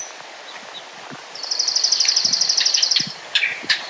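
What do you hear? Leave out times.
Open meadow ambience.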